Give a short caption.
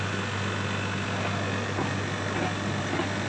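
A few clicks of control-panel switches.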